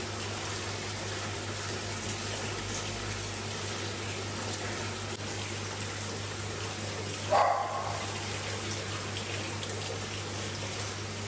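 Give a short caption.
Aquarium water pumps running with a steady electric hum over a constant wash of moving water.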